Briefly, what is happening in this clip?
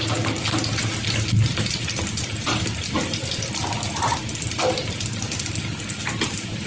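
Fish steaks deep-frying in hot oil in a metal wok.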